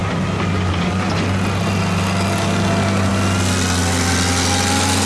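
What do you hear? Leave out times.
A Freightliner street semi's heavy diesel engine running steadily.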